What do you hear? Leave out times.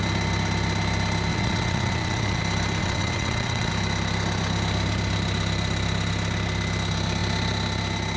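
New Holland C175 compact track loader's diesel engine idling steadily, with a thin high whine over the low running note.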